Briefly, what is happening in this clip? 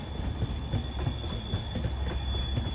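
A passenger train passing close by on a curve: wheels clacking over the rail joints with a steady high flange squeal.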